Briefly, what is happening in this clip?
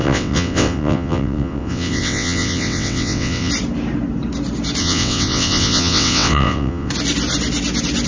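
Onion being juiced by hand.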